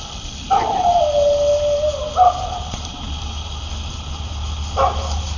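A dog calling: one long pitched cry about half a second in that drops slightly in pitch and holds for about a second and a half, then a short call, and another short call near the end.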